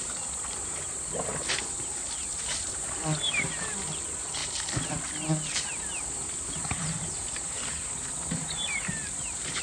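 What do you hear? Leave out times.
Steady high-pitched drone of insects over the bush, with a few short falling bird chirps and scattered faint clicks.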